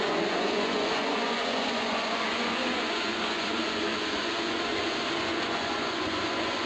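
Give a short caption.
A pack of INEX Legend race cars running flat out, their Yamaha four-cylinder motorcycle engines at high revs.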